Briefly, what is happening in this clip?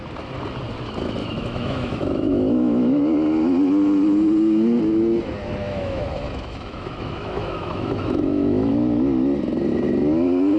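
Off-road enduro motorcycle engines revving hard, their pitch swooping up and down in repeated surges as the throttle is worked on rough ground. Several surges stand out.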